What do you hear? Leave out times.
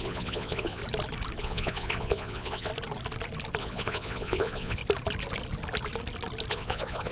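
A thin stream of water pouring steadily from a small pipe onto wet sand and splashing into a puddle, pushed up by a mini submersible pump.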